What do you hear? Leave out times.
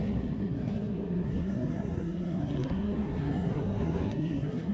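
Scania 144L truck's V8 diesel engine running steadily under way, heard from inside the cab along with road noise.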